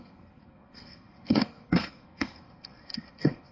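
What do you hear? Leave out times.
Garden hoe chopping into and scraping through a loose soil mix of manure, leaf compost and coarse sand in a metal wheelbarrow: irregular strikes.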